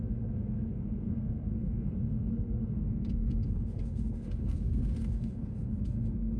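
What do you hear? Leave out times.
Steady low rumble of a car driving on a snow-covered road, heard from inside the cabin.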